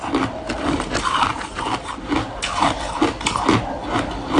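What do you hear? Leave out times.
Crunching and chewing of chunks of white snow ice, the bites cracking in a quick, uneven run of crunches.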